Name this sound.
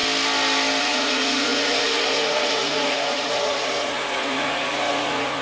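truck engine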